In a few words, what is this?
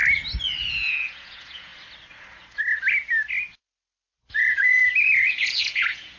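bird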